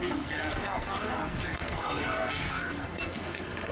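Background voices of people talking and calling out around a ball field, with one sharp click a little after three seconds in.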